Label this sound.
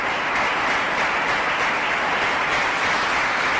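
applause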